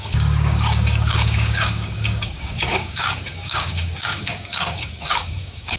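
Close-miked eating: instant masala noodles being chewed, then crisp crunching bites into a raw green chilli. The sharpest crunch comes about three and a half seconds in, with several more over the next two seconds.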